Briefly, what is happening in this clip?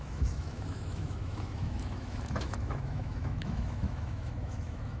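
Chevrolet Colorado pickup's engine idling with a steady low hum, with wind on the microphone and footsteps through dry grass.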